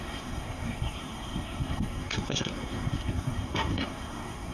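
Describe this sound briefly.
Handling noise around the axe head on the workbench.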